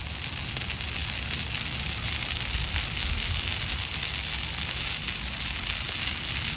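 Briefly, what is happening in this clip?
A pile of dry leaves burning in a stone fire pit, the flames crackling and hissing steadily and slowly growing louder.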